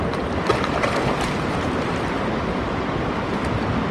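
Steady rushing of a shallow river running over cobbles and gravel, with a few faint clicks.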